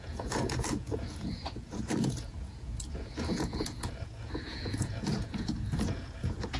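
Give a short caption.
Small irregular clicks and taps of plastic and metal as the circuit board and parts of a fourth-generation iPod are handled and fitted into its front shell.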